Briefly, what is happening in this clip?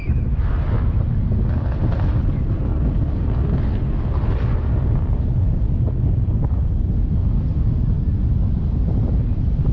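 Wind buffeting the microphone while riding: a steady, loud low rumble.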